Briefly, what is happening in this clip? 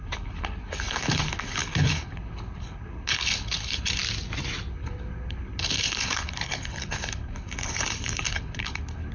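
Foil sauce sachets crinkling in repeated short bursts as they are handled and laid out on a wooden floor.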